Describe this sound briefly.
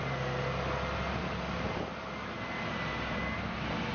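Claas Lexion 560 combine harvester running while threshing soybeans.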